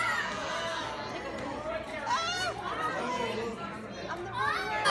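Children's voices chattering and calling out, several at once, over a low steady hum.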